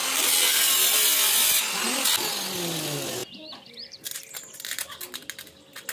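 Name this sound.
angle grinder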